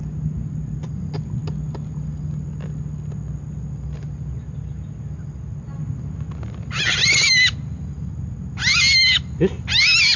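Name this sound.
myna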